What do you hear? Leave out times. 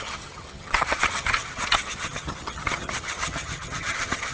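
Foil groundbait bag crinkling as dry crucian-carp groundbait is shaken out of it onto the ice, with a run of small crackles and clicks as the grains pour and land.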